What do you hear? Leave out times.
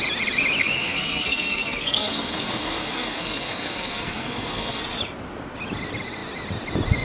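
Electric motor and gear drivetrain of an Axial radio-controlled truck whining, its pitch rising and falling as the throttle is worked, with several short breaks where it stops.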